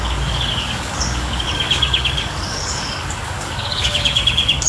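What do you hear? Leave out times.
Small songbirds singing.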